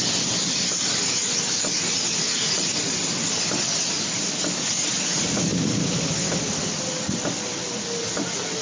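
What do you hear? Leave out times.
Steady rushing hiss of storm wind and rain, heard from inside a vehicle, with scattered small ticks and knocks.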